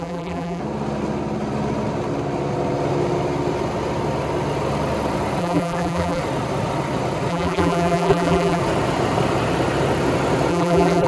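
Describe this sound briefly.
Cabin noise of a 1946 Cessna 140 in flight: its small four-cylinder piston engine and propeller running steadily with wind rush.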